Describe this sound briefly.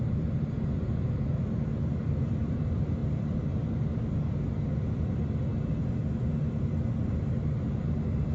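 Airbus A320 cabin noise during climb-out, heard inside the cabin over the wing: a steady, loud jet-engine and airflow rumble with a low steady hum.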